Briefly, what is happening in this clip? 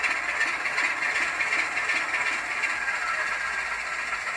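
The DCC sound decoder in an N gauge Graham Farish Class 25 model playing its diesel engine sound through the tiny onboard speaker. The sound is thin and hissy with a fast fine chatter, and it dies away steadily.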